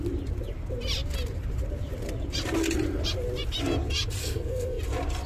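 Pigeons cooing in a low, wavering run of calls, with a few short high chirps from small cage birds mixed in.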